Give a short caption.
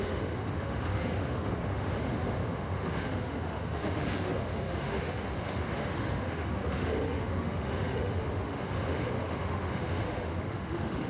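Freight train of double-stacked container wagons passing close by: steady, loud rumble of steel wheels on the rails, with scattered sharp clicks and clatters from the wagons.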